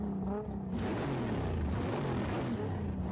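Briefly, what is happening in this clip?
Engines of a Dodge Charger and a Toyota Supra revving at a standing start: the revs rise and fall in quick blips.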